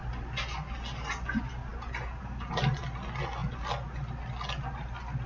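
Scattered faint clicks and light rustling of small items and packaging being handled, over a steady low hum.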